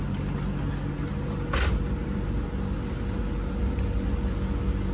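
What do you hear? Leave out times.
Steady rumble and hum of a moving train heard inside the passenger car. Light clicks and rustles of plastic food packaging and a plastic spoon being handled sit on top.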